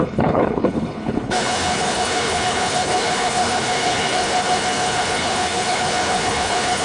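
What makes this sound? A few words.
aircraft engine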